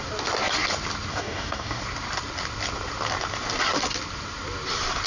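Hands opening a Panini Prizm football blaster box and handling its foil card packs: scattered crinkles, taps and rustles of cardboard and plastic wrap.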